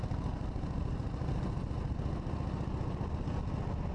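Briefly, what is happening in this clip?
Classic motorcycle engine running steadily under way, heard from aboard the bike, with a loud, low, even exhaust beat.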